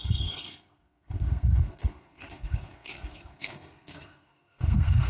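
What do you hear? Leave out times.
A thin paper wrapper crinkling and rustling as it is peeled off a plastic phone charger, with small clicks from handling the charger and cardboard box.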